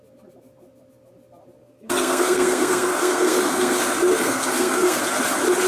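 Bathroom faucet running into a sink: a steady rush of water that starts suddenly a little over one and a half seconds in, after a near-quiet stretch.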